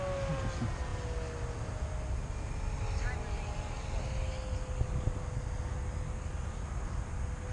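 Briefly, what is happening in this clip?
Electric RC P-51D model's motor and propeller whining in flight on a 3-cell LiPo pack, the pitch slowly rising and falling as the plane circles the field.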